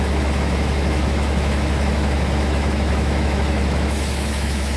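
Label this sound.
sawmill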